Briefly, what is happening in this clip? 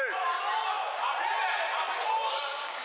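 Basketball game play on a hardwood court: a ball dribbling, sneakers squeaking in short chirps, and players and spectators shouting, echoing in a large sports hall.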